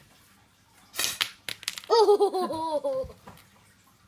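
A short puff of breath through a toy blowgun, a small tap from the dart striking the window glass, then a young child's giggling laugh: a quick run of 'ha-ha' sounds falling in pitch, the loudest part.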